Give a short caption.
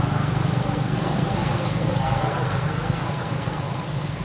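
A motor vehicle's engine passing by.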